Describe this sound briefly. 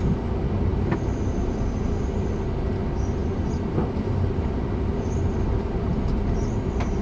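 Truck engine running with a steady low rumble, heard from inside the cab as the truck moves slowly, with a few light clicks.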